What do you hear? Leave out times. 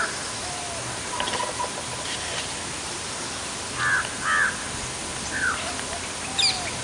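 Wild birds calling in short, repeated calls, some in quick pairs and triplets, over a steady high hiss.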